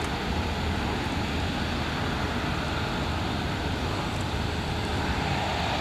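Airbus A350-900 with its Rolls-Royce Trent XWB turbofans running as the airliner moves along the runway: a steady jet rush that neither rises nor falls.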